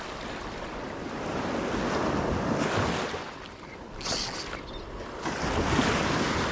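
Small surf breaking and washing up the beach in swells, with wind buffeting the microphone; a brief high hiss sounds a little after four seconds in.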